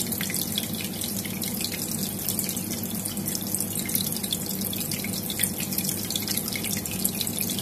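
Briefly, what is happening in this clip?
Reef aquarium water trickling and splashing steadily, with a low steady hum underneath.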